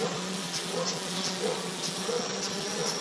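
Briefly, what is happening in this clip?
DJI Phantom 4 quadcopter's motors and propellers buzzing steadily in flight, a multi-toned hum that holds nearly the same pitch throughout.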